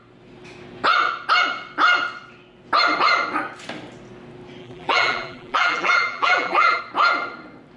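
French bulldog puppy barking repeatedly in quick runs of two to five short, sharp barks, about seventeen in all, with brief pauses between runs.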